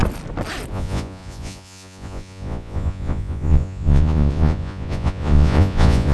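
Hilleberg Soulo tent door zip being pulled open with rustling of the tent fabric, then strong wind gusting over the microphone with a heavy low rumble from about three seconds in.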